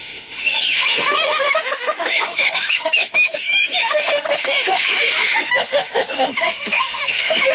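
Several young men bursting into choppy, stifled laughter about half a second in, some of it through a hand held over the mouth.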